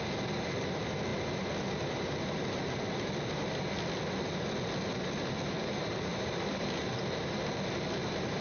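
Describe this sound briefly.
Inside the cabin, the Embraer 190's GE CF34-10E turbofan engines spool up to takeoff power as the airliner rolls down the runway.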